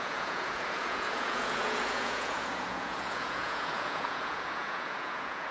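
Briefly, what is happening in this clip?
Steady hiss-like hum of distant road traffic, with no distinct vehicle standing out.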